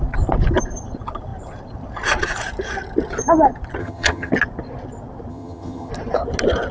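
Bicycles being ridden on pavement: a scatter of sharp clicks and knocks from the bikes, with faint voices now and then.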